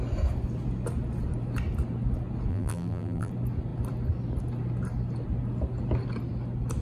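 Someone chewing a bite of a tortilla wrap with greens and meat, a run of small soft clicks over a steady low hum, fading near the end.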